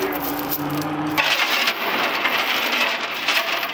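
A steady engine hum that cuts off about one and a half seconds in, followed by a dense run of metallic clinks and rattles from a steel chain being handled at the bus's front end.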